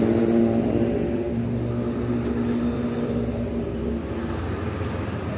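A nearby engine running steadily at a low, even pitch, swelling and easing slightly.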